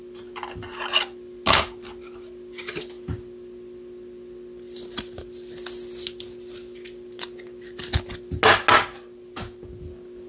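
Clear plastic card sleeve and hard toploader being handled as a trading card is slid in: scattered sharp plastic clicks with a soft rustle, and a loud double click near the end, over a faint steady hum.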